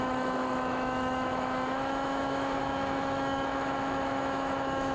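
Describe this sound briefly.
Brushless NTM 28-26 electric motor and 8x6 propeller of a TekSumo flying wing, heard from on board in flight.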